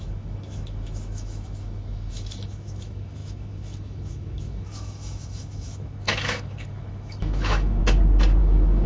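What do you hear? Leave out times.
Small metal parts of an air impact screwdriver being handled and scrubbed with a toothbrush in a tray of cleaning liquid: scattered light clicks, taps and rubbing over a steady low hum.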